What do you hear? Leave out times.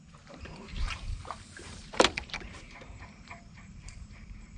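Light knocks and rustles of rod and reel handling in a small boat.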